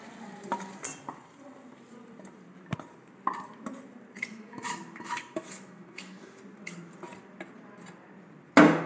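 Spatula scraping and tapping a nonstick frying pan while the fried tempering is tipped into a steel vessel of idli batter: scattered light scrapes and clinks, with one louder clank near the end.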